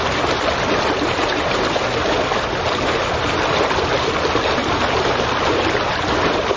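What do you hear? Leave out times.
Water lapping and splashing against a dock just below the microphone: a steady, even wash.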